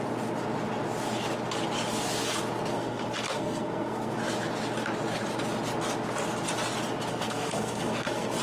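Rolled paper posters being unrolled and handled: rustling and rubbing of stiff paper with a few sharp crackles, over the steady hum of an electric pedestal fan.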